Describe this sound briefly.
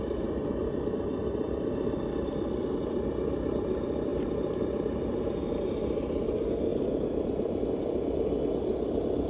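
Simulated engine sound from a Traxxas ESS-Dual engine sound simulator's onboard speaker on a TRX-4 RC crawler: a steady engine drone that wavers slightly in pitch and grows gradually fainter as the truck drives away.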